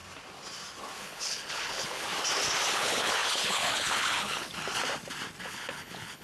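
Boots sliding and scraping down a firm snowfield as a climber glissades, a rough hiss that swells as he passes close, about two and a half to three and a half seconds in, then fades.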